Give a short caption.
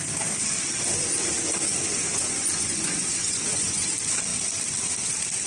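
NH-S500 horizontal flow wrapper running steadily while wrapping snack cakes: a continuous mechanical clatter of fine ticks over a steady high hiss.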